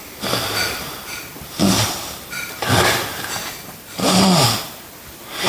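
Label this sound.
breathing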